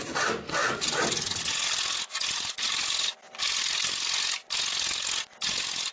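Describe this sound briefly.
Hand file rasping along the edge of a thin sheet-metal blank held on a wooden board, filing the bandsaw-cut edge back to the scribed line.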